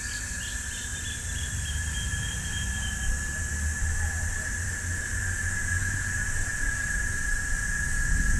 Universidade Federal do Recôncavo da Bahia - Avenida Alberto Passos, 294 - Centro, BA, 44380-000 - Pé de Sumauma da UFRB
Captação feita com base da disciplina de Som da Docente Marina Mapurunga, professora da Universidade Federal do Recôncavo da Bahia, Campus Centro de Artes Humanidades e Letras. Curso Cinema & Audiovisual. CAPTAÇÃO FOI FEITA COM UM PCM DR 50.PÉ DE SUMAUMA DA UFRB PRÓXIMO A REITORIA EM CRUZ DAS ALMAS-BAHIA.